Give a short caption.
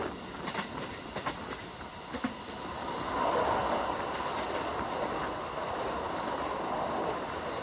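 Passenger train running at speed, heard through an open coach door: steady wheel-on-rail noise with occasional clacks from the rail joints.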